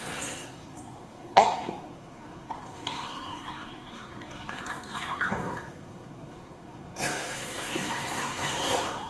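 Water poured from a cup and jug into a steel cooking pot, splashing in two pours: briefly at the start and again for about two seconds near the end. A sharp knock about one and a half seconds in, a container touching the pot.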